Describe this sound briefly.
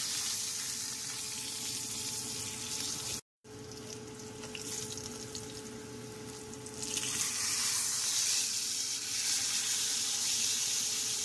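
Pork chop frying in hot oil in a cast-iron skillet: a steady loud sizzle, with a steady hum underneath.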